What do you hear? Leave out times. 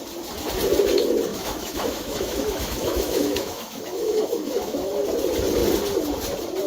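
Flock of Alföldi-Körösi tumbler pigeons cooing continuously, many coos overlapping, with a few sharp clicks.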